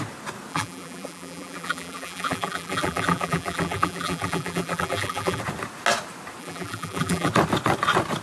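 Rapid small clicks and scratching of makeup products and tools being handled, with one sharp, loud click about five and a half seconds in.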